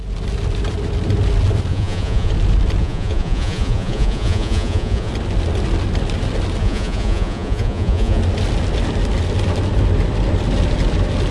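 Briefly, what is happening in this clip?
Car driving through deep floodwater, heard from inside the cabin: water washing and splashing against the car's body over a steady low rumble.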